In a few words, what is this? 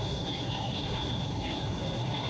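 rooster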